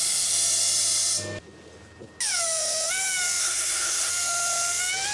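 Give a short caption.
Compressed-air blow gun hissing at a lathe.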